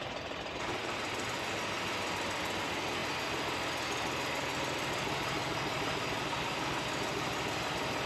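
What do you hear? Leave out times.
Valmet 500 tractor's three-cylinder diesel engine running steadily while the tractor is driven slowly into the hall. Its exhaust manifold leaks badly through a hole.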